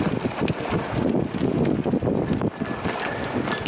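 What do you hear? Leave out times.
Wind buffeting the microphone over the rumble of a bicycle's tyres rolling along a path.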